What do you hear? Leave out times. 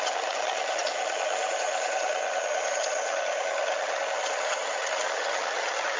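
Model diesel switcher locomotive running along the track, its electric motor and gearing giving a steady whine, with faint clicks from the wheels on the rails.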